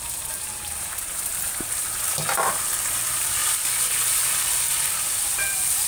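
Onions, garlic and freshly added chopped tomatoes sizzling in hot oil in a nonstick wok, with a wooden spoon scraping through them as they are stirred. The sizzle grows louder about two and a half seconds in, as the stirring begins.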